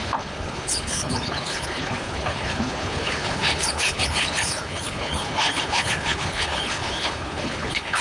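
Short scratches and taps of a handsaw and wooden planks being worked by hand, in quick clusters, with two sharp knocks near the end, over a steady rush of water.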